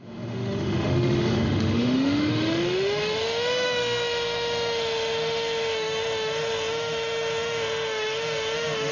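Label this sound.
truck engine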